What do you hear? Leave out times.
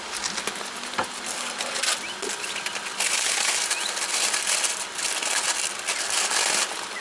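Black plastic garbage bag rustling and crinkling in short bursts as it is shaken open and handled.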